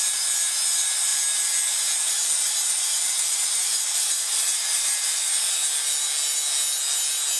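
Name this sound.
angle grinder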